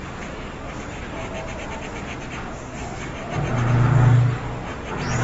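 Pencil scratching on notebook paper in short drawing strokes. Two louder low drones of about a second each come in, one just past the middle and one near the end.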